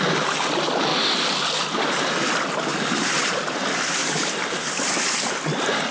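Shallow river water sloshing and lapping with a steady rush, mixed with wind noise on the microphone, rising and falling in soft swells with a few faint ticks.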